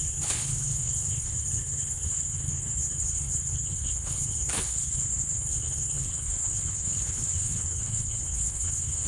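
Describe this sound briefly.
Steady high-pitched insect buzz, with three short sharp swishes of a machete slashing through undergrowth.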